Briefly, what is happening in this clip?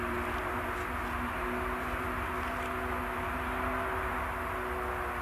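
Steady outdoor background noise, a hiss over a low rumble, with a faint low hum that drifts slowly in pitch.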